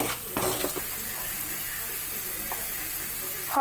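Onion and ginger-garlic masala sizzling in a stainless steel kadai while a slotted metal spoon stirs it, scraping the pan a few times in the first second. After that it is a steady, quieter sizzle.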